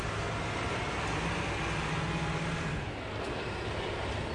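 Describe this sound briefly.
Wheel loader's diesel engine running steadily and loudly as the machine lifts a car on its forks and drives off with it.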